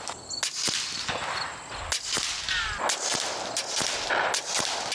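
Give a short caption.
Kalibrgun Cricket .25-calibre PCP bullpup air rifle firing a string of shots with 34-grain slugs.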